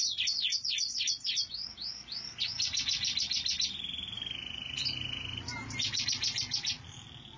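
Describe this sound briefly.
Kacer Thailand, a caged magpie-robin, singing loudly: varied phrases of falling whistled notes.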